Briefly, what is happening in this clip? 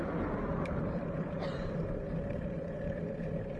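Rolling noise of a bicycle ridden over paths and pavement, picked up by a camera mounted on the bike: a steady rumble with a constant hum and scattered rattling clicks over bumps.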